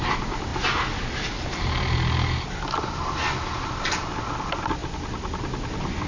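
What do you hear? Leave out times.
Komondor dog snoring in its sleep.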